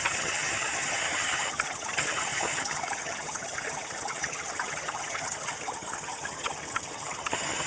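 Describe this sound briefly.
Water trickling steadily into a garden pond.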